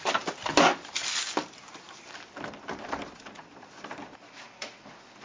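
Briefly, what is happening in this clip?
Irregular scuffs and rustles of a person moving about on foot.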